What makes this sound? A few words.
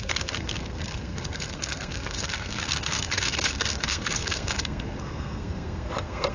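plastic packet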